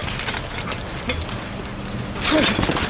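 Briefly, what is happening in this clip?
Rustling and scraping of a trampoline's mesh enclosure net as it is pulled and pushed aside by hand.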